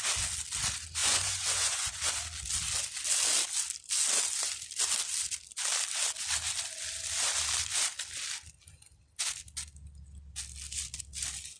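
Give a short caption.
Plastic freezer bag packed with peat crinkling and rustling as hands squeeze it and tie it shut around a pear branch for air layering.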